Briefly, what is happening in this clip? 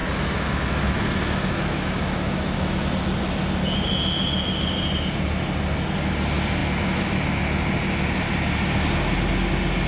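Narrow-gauge diesel locomotive of the Darjeeling Himalayan Railway toy train running with a steady drone.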